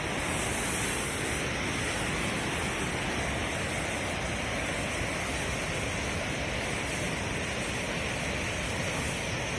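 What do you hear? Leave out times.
Floodwater rushing: a muddy river surging in big standing waves below a dam's open spillway gates, which are releasing surplus water. A loud, steady rush of water with no let-up.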